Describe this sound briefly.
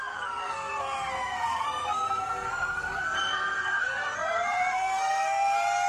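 Several fire truck sirens wailing at once, each rising and falling out of step with the others so the wails overlap and cross.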